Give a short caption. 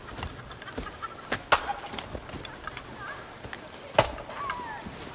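Wood being chopped.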